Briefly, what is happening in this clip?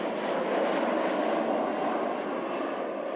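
Rolls-Royce Spey turbofans of a Grumman Gulfstream II-B on landing approach, a loud steady jet noise with a high whine that slides slightly lower in pitch as the jet passes.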